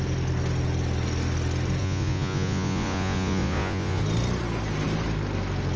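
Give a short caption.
Suzuki Samurai 4x4 engine running as it drives through snow.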